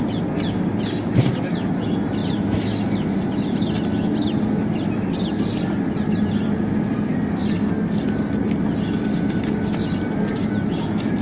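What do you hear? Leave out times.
Birds chirping in many short, high notes over a steady low hum.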